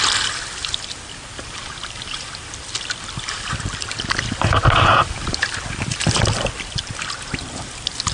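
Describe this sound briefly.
Choppy waves slapping and splashing against a small paddled boat.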